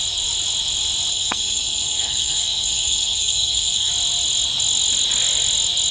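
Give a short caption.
Steady outdoor insect chorus: a continuous high shrill buzz, with a higher trilling band above it that keeps switching on and off.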